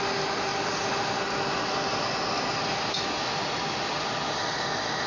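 Sharper Image Super Wave Oven's convection fan running steadily with a faint hum, cooking oil-coated fries. A single short sharp click sounds about two and a half seconds in.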